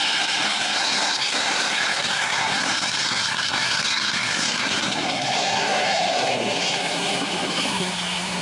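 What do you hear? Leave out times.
Antonov An-2 biplane's nine-cylinder radial engine and propeller running with a steady droning note as the plane lifts off and flies past.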